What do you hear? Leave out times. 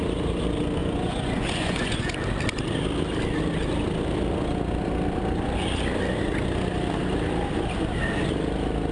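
Go-kart engine heard from on board the kart as it is driven hard round an indoor track, its pitch climbing and dropping again and again as the driver accelerates out of the corners and lifts into them.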